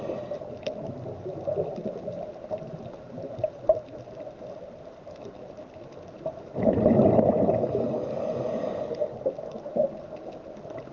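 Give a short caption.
A scuba diver's regulator exhaling.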